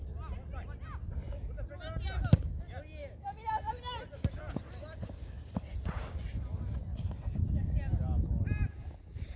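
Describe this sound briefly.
Youth soccer game: young players' and sideline voices shouting and calling out across the field, with sharp knocks of the ball being kicked.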